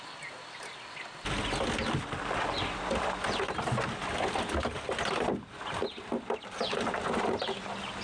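Quail in a hutch with wood-shaving bedding: rustling and clicking start abruptly about a second in, over a steady low hum. Short falling chirps come near the end.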